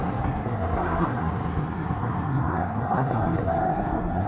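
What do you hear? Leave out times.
Hockey rink ambience during play.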